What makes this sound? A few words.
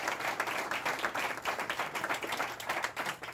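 applause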